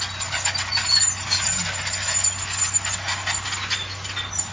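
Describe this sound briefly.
Diesel engines of heavy earthmoving machinery, a bulldozer and dump truck, running under load with scattered clanks and rattles.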